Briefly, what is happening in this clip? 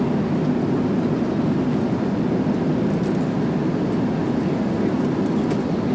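Airliner cabin noise: a steady, loud low hum of engines and rushing air, with a couple of faint clicks.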